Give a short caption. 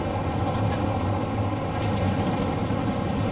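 Steam locomotive 30777, a Southern N15 'King Arthur' class 4-6-0, working a passenger train past the lineside.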